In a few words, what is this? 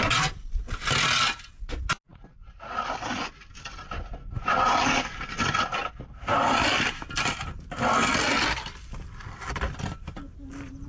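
shovel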